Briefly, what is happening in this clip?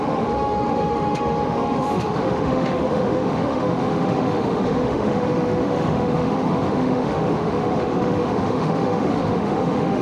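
Sécheron T9 electric locomotive running, heard from its cab: a steady rumble of wheels on the rails with a steady hum of motor tones.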